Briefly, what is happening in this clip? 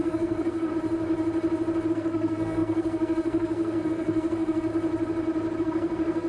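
Weiler Matador metal lathe running at steady speed with an even whine from its drive, while the tool takes a very light cut to remove burr from the side of a steel gear.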